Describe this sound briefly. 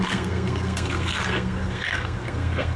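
Battered fried onion ring bitten and chewed, with several sharp crunches.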